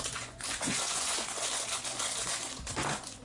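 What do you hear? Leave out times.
Silver foil blind bag crinkling and crackling as hands take it out of its clear plastic capsule and handle it, in rustling spells with two short pauses.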